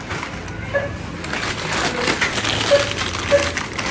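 Plastic carrier bag and snack packaging crinkling as shopping is lifted off a self-checkout bagging area, starting about one and a half seconds in. Three short beeps about half a second apart come near the middle.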